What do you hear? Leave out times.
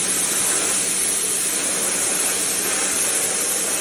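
Pressure washer running steadily: an even hum from the machine under the continuous hiss of its water jet hitting wet wooden beams.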